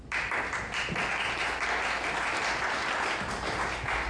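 Audience applauding, starting suddenly and dying away after about four seconds.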